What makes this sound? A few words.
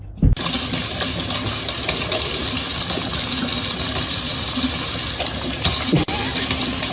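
water tap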